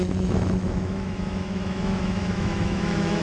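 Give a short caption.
Mine Kafon mapping drone's electric motors and propellers humming in flight, the pitch wavering up and down as the throttle changes.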